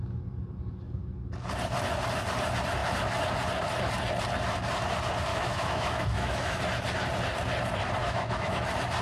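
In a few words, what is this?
scrubbing brush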